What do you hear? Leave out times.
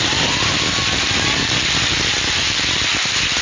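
Audience applause, loud and steady.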